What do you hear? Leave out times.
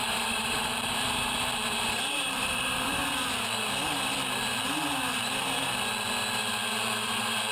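A DJI F550 Flame Wheel hexacopter's six electric motors and propellers whirring steadily, heard close up from a camera on the frame. Their pitch wavers up and down now and then as the motor speeds change in flight.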